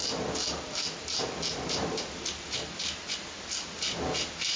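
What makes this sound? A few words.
safety razor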